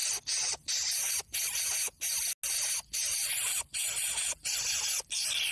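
Greater coucal nestling hissing with its mouth agape, a harsh repeated hiss in short bursts about two a second with brief breaks between them: the defensive hiss of a disturbed coucal chick.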